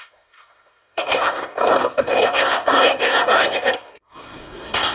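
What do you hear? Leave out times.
Hand-tool work on metal parts at a workbench: long spells of scraping and rasping, with scattered clicks and knocks of parts and tools being handled in between.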